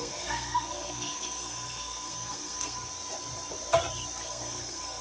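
A few light knocks and taps as a dry branch set in a cement-filled pot is handled and brushed with paint, the sharpest about three and a half seconds in. Behind them runs a steady, faint, high insect drone.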